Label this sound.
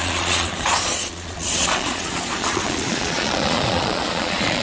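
ocean waves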